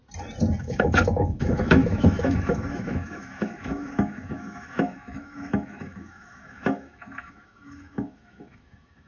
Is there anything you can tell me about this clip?
Sound effects > Objects / House appliances
An old planisphere spinning and emitting metallic sounds. * No background noise. * No reverb nor echo. * Clean sound, close range. Recorded with Iphone or Thomann micro t.bone SC 420.